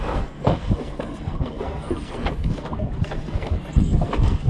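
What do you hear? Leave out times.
Small waves slapping against a boat's hull in irregular knocks, over a low steady rumble.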